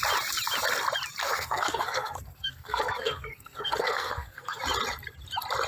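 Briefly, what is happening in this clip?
Water sloshing in a steady rhythm of steps as a man wades through a shallow river.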